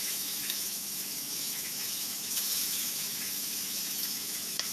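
Loud, steady rushing hiss of background noise with a low hum underneath, and one faint click near the end.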